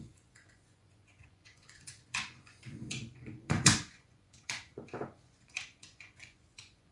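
Irregular light clicks and taps of small plastic parts being handled and fitted while an Anki Vector robot is put back together. The clicks start about two seconds in, and the loudest knock comes just before four seconds in.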